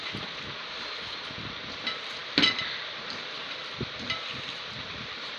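Bare hand squeezing and kneading minced beef mixed with flour in a plastic bowl: soft wet squelches now and then, the loudest about two and a half seconds in, over a steady hiss.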